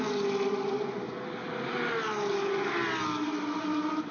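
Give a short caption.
A line of GT3 race cars passing one after another through a corner, engine notes falling and rising again and again through the gear changes, several cars overlapping with only brief lulls between them.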